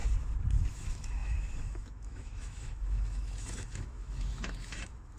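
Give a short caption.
Hands working a plastic electrical connector and hoses on an auxiliary water pump in an engine bay: scattered clicks and scrapes, over rubbing and low rumble from handling noise.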